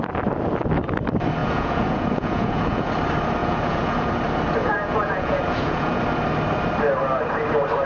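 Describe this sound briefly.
Fire trucks' diesel engines running with a steady low rumble, with indistinct voices over it.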